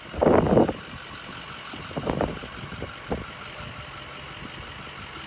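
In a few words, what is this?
helicopter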